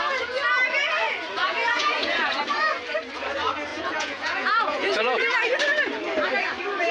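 Several people talking over one another, children's voices among them, with no single speaker standing out.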